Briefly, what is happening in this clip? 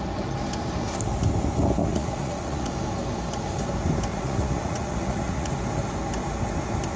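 Steady running noise of a car heard from inside its cabin as it is towed slowly out of a muddy field by a four-wheel drive: a low rumble with a steady hum and a few faint ticks.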